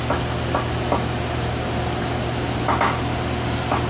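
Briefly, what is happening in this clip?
Chef's knife knocking on a wooden cutting board at uneven intervals while eggplant is chopped into small pieces.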